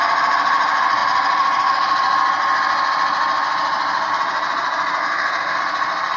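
Model grain train of hopper and box wagons rolling along the layout's track: a steady whirring rattle of small wheels on rail.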